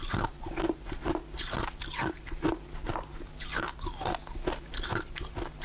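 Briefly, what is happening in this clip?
Hard ice discs being bitten and chewed: rapid, continuous crunching as the ice breaks between the teeth.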